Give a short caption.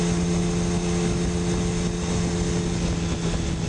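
Honda CBR1000F Hurricane's inline-four engine pulling hard through a run of quick upshifts.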